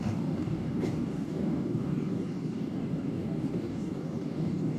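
Cabin noise of an Airbus A320 rolling down the runway after landing: a steady low rumble of the engines and the wheels on the runway, heard through the fuselage.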